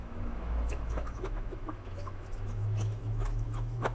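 Close-miked eating: chewing with scattered mouth clicks and smacks, one sharper smack near the end, over a steady low rumble.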